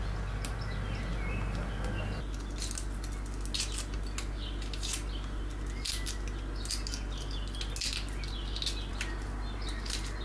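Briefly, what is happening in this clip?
Hard-boiled egg being peeled by hand: irregular small clicks and crackles as the shell cracks and comes away, over a steady low hum.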